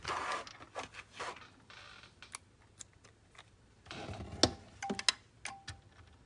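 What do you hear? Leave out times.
Cordless drill with a long quarter-inch nut driver running screws into a Kodak 760H slide projector's cord storage cover.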